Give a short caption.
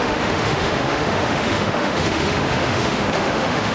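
Loud, steady rush of airflow on the microphone of a GoPro riding in the cockpit of an electric Durafly T-28 RC model plane in flight, mixed with its motor and propeller.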